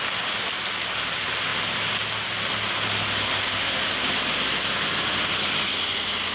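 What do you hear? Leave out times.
Steady heavy rain falling in a thunderstorm.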